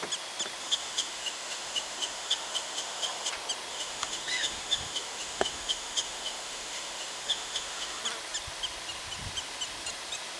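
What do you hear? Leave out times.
Black-tailed prairie dogs barking.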